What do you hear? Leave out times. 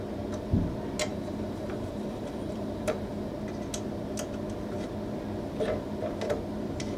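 Irregular small metallic clicks and taps from a hand tool working the heatbed screws of a Prusa i3 MK3 as they are tightened down against their nylock nuts, over a steady low hum.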